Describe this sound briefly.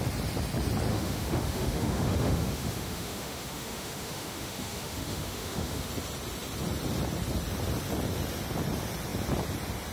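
Waterfall pouring down a rocky gorge: a loud, steady rush of falling water.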